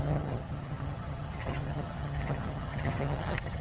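Felt-tip marker drawing short strokes on construction paper, a few brief scratchy strokes in the second half, over a steady low hum.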